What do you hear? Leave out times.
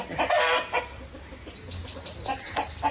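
Kadaknath chicken clucking in short sharp calls while it is handled.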